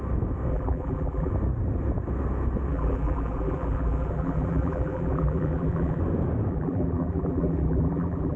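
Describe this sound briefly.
KTM motorcycle engine running steadily at cruising speed, with wind rushing over the microphone.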